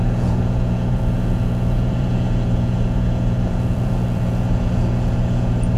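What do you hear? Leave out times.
Hot air rework station (AOYUE 98A+) running with a steady hum, its nozzle blowing hot air onto a surface-mount MOSFET to reflow the solder on its legs.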